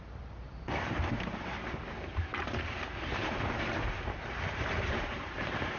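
Starting about a second in, a nylon rain jacket rustles and swishes as it is pulled on and shrugged over the shoulders, with one sharp click about two and a half seconds in.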